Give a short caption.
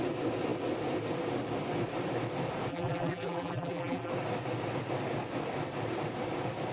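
Automatic drive-through car wash heard from inside the car's cabin: a steady rush of water spray and wash machinery running over the car, muffled by the closed car.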